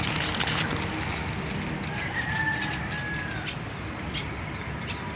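A rooster crowing once in the distance, a drawn-out call starting about one and a half seconds in. Scattered light crunches of steps on a gravel path are heard with it.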